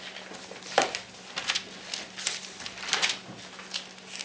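Thin Bible pages being leafed through by hand: a string of irregular papery rustles and flicks, the sharpest about half a second in.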